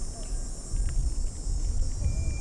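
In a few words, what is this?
insects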